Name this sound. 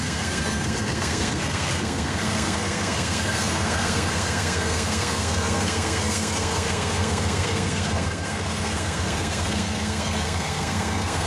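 freight train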